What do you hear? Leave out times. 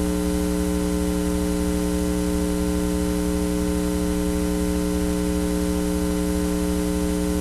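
Steady electrical mains hum: a low, unchanging buzz with several held tones, with no other sound.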